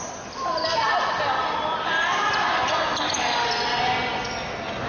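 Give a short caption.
Basketball bouncing on a hardwood court in a large, echoing sports hall, with players' voices calling out across the court throughout.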